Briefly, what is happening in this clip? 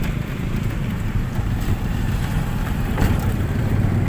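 Steady street-traffic and road noise heard from a moving pedal-powered bicycle sidecar (padyak), with scattered clicks and knocks from the ride.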